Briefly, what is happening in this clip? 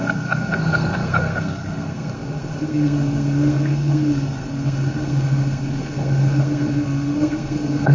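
Boat's outboard motor running steadily with a low hum.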